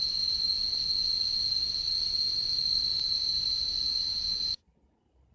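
Steady high-pitched insect drone, a continuous cicada- or cricket-like buzz, cutting off abruptly about four and a half seconds in.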